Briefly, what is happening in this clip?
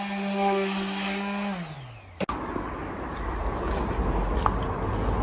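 Scattered small knocks and clicks on a workbench.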